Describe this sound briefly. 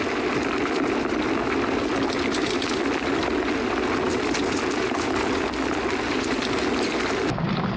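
Steady rushing rumble of wind and knobby tyres rolling over a dirt trail, picked up by an action camera mounted on a mountain bike's chainstay, with scattered light ticks and knocks.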